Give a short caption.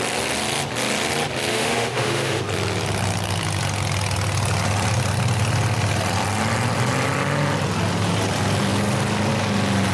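Several demolition derby car engines running and revving, their pitch rising and falling.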